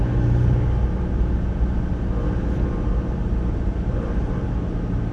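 Steady low rumble of a car driving: engine hum and tyre noise heard from inside the cabin.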